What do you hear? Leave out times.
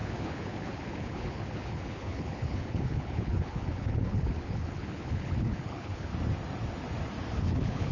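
Black Sea surf washing in over a sloping concrete shore: a steady rush of breaking waves, with gusty wind rumbling on the microphone.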